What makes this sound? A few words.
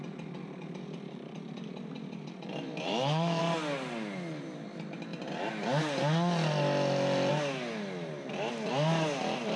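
chainsaw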